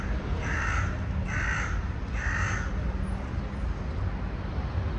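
A crow cawing: four harsh caws in an even series, a little under a second apart, stopping about three seconds in, over a steady low background rumble.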